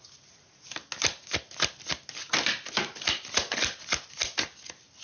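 Tarot deck being shuffled by hand: a run of soft card clicks, about three a second, starting about a second in and stopping near the end.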